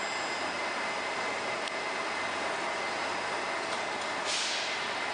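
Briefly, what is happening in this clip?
Steady noise inside an 81-765/766/767 'Moskva' metro car standing at a platform.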